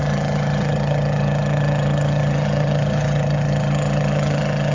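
Fishing boat's engine running at a steady speed while the boat is underway, an even running note with a fast, regular pulse.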